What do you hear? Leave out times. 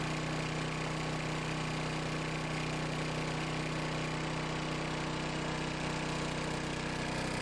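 Honda EU2000i inverter generator's small single-cylinder four-stroke engine running steadily.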